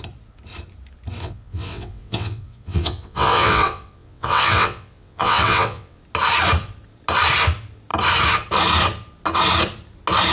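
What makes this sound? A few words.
file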